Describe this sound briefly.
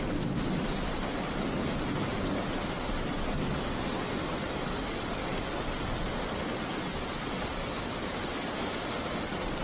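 Steady rain with rolling thunder.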